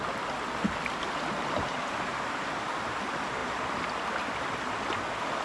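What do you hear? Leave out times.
Creek water rushing over a shallow rocky ledge and riffles, a steady rushing hiss, with a few faint short ticks.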